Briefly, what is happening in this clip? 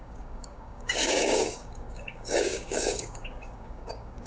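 Slurping Hokkien prawn mee, noodles in prawn broth, off a spoon.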